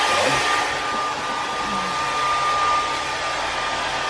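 Hand-held hair dryer running steadily: an even rush of air with a steady high whine from the motor.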